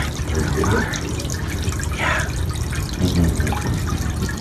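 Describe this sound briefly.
Water from a concrete garden fountain trickling and dripping from its stone spout into the basin, a steady splashing.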